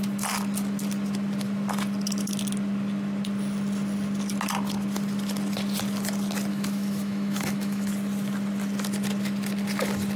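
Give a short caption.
Hands handling merchandise packaging: scattered rustles, taps and crinkles of card and plastic.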